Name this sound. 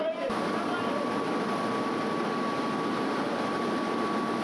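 factory machinery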